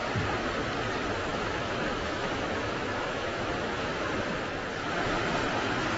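Mountain torrent rushing steadily, a constant hiss of running water that gets a little louder about five seconds in.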